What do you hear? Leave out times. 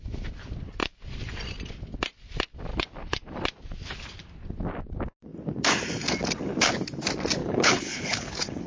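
A long string of gunshots in quick succession from a 12-gauge pump-action shotgun fired at a CRT television, with a steady wind rush between shots.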